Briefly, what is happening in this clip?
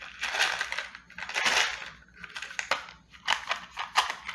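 Close-up ASMR handling of a hand-held car tool.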